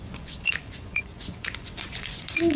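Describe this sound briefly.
Plastic snack wrapper crinkling in irregular crackles as the inner pouch of a biscuit-stick packet is opened and a stick is pulled out.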